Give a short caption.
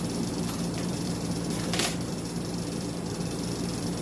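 Steady mains hum from the transformer of an automatic voltage regulator energised on 110 V input, a low buzz of evenly spaced tones over a faint hiss.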